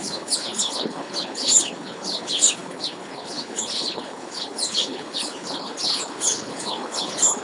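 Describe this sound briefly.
Small birds chirping rapidly and without pause, a dense chorus of short high chirps, over a steady low hum of the city.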